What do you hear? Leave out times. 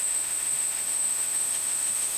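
Insects in tropical brush keeping up a steady, high-pitched buzzing drone.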